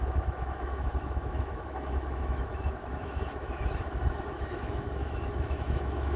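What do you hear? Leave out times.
A motor vehicle's engine running steadily, heard as a continuous low rumble.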